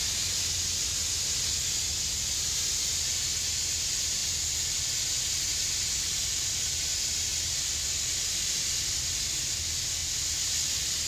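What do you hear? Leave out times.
Light aircraft engine and propeller droning steadily, heard from inside the cockpit in flight, with a low hum under a constant rush of air noise.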